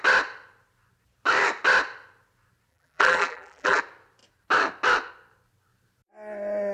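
Ravens giving harsh caws in pairs: four double caws, about one pair every one and a half seconds. Near the end comes a different, steady, drawn-out pitched call lasting about two seconds, from a sun bear.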